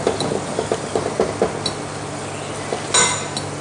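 A metal fork mashing boiled potatoes in a ceramic bowl: soft taps and scrapes of the tines against the bowl, then one sharp clink a little after three seconds.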